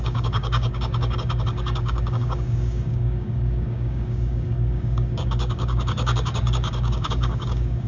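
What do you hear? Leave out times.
A handheld scratcher tool scraping the coating off a lottery scratch-off ticket in several bursts of quick strokes, with short pauses between, over a steady low hum.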